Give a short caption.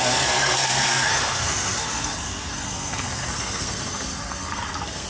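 Small two-stroke engine of a handheld lawn tool running, its pitch dipping and climbing again several times as the throttle is eased and opened.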